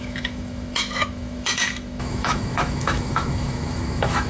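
A glass container knocks twice against a frying pan as egg-coated rice is tipped out of it. Then a wooden spatula stirs and scrapes the rice in the hot, buttered nonstick pan, with light ticks over a soft sizzle.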